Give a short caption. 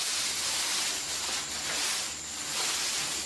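Packaging rustling and crinkling in irregular bursts as purchased items are handled.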